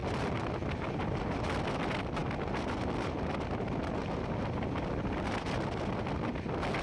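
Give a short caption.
Loud, steady wind buffeting the microphone on a moving train, over the train's running rumble.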